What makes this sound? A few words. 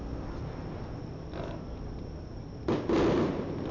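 fireworks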